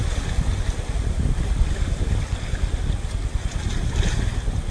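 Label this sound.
wind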